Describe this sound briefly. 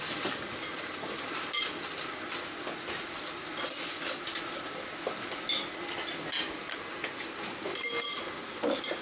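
Kitchen clatter: cutlery, plates and steel pots clinking and knocking now and then while food is being served.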